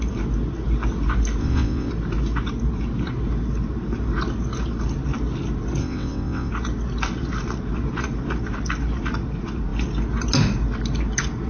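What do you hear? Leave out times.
A person chewing and eating, with a few sharp clinks of a metal spoon and chopsticks against the dishes.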